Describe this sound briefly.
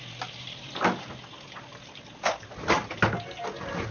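Tempeh slices frying in hot oil in a wok, a steady sizzle, with a few sharp knocks of a kitchen utensil.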